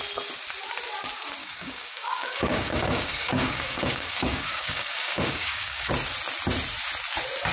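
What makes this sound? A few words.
frying food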